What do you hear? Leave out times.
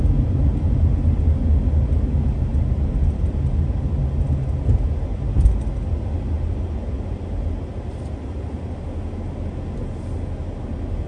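Car driving on a city boulevard: a steady low rumble of tyres and engine on the road.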